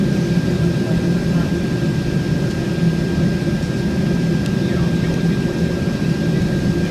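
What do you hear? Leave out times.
Steady interior rumble of a Boeing 767-400ER taxiing with its jet engines at idle, with a thin steady whine above it.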